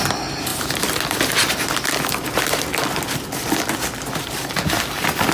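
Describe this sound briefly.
Newspaper and paper flyer wrapping crinkling and rustling as an orchid is unwrapped by hand.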